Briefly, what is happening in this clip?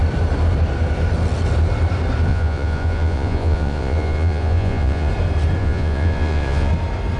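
Horn of a Soo Line EMD SD60 diesel locomotive.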